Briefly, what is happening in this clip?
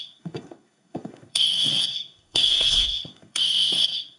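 Fire alarm sounding in the three-beep evacuation pattern.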